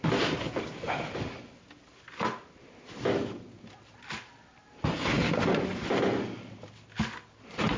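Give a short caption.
A paper bag rustling and dry wood shavings crunching and shifting as a plastic scoop digs into them, in irregular bursts with a few sharp knocks.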